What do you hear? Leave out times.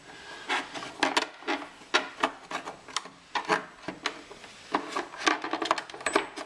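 A forked metal trim tool and a screwdriver prying and scraping at the hard plastic edge of a Range Rover Sport lower glove box, making an irregular run of sharp clicks, taps and scrapes.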